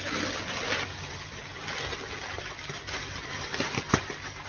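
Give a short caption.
Clear plastic packaging rustling and crinkling as it is handled and pulled open, with a few sharp snaps.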